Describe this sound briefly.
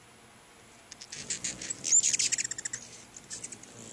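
Ruby-throated hummingbirds chattering in about five short bursts of rapid, high chips, with scattered single chips between: the squabbling chatter of rivals chasing each other at a crowded feeder.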